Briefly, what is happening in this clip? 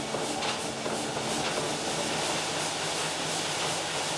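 800 hp triple-expansion marine steam engines running, a steady rhythmic clatter from the moving rods and cranks.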